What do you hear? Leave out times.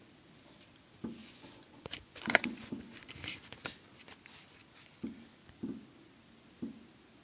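Distant fireworks going off.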